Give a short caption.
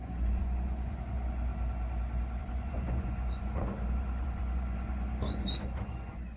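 A refuse truck's engine and hydraulic bin lift running as the lift arms are lowered and raised, with a few clanks and short squeaks from the lift.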